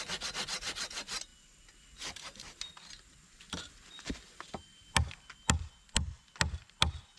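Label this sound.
wood chopping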